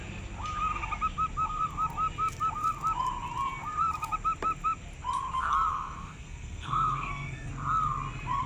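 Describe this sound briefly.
Several zebra doves (local perkutut) cooing at once, their runs of quick, repeated staccato coos overlapping as the birds answer each other.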